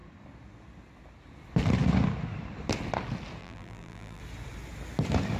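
Aerial fireworks bursting overhead: a loud bang just under two seconds in that rumbles on briefly, two sharp cracks about a second later, and another bang near the end.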